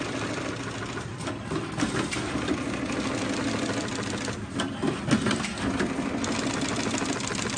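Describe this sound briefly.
Automatic flat-cable cut, strip and crimp machine running: a steady mechanical clatter.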